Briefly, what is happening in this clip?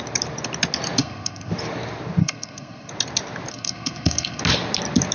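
Typing on a computer keyboard: irregular quick keystrokes.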